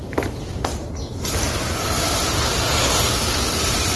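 A garden hose spray nozzle starts spraying water about one and a half seconds in, a steady hiss, after a couple of faint knocks.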